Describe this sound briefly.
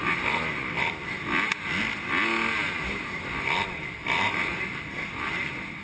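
Motocross bikes on the starting line: a Honda dirt bike's engine is blipped unevenly.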